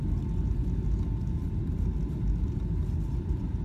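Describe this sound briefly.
Cabin noise of a Boeing 757-200 rolling on the ground after landing: a steady low rumble from the wheels and airframe, with a thin steady whine that drifts slightly lower in pitch.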